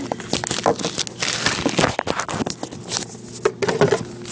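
Handling noise: irregular clicks, knocks and rustling from a handheld phone being moved about and rubbed by fingers close to its microphone.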